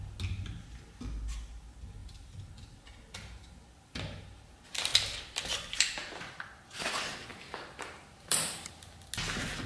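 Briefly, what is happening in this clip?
Clamps and wooden scabbard pieces being handled on a workbench: a series of irregular knocks, clicks and clunks.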